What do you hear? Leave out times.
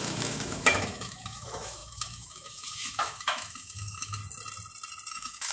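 Neer dosa batter sizzling in a hot nonstick pan on a gas burner.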